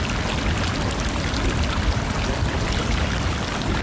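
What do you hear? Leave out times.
Geyser vent steadily splashing and hissing, an even rush of water and steam noise.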